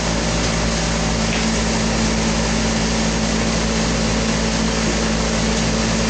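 Window air conditioner running, a steady hum and whoosh with no change.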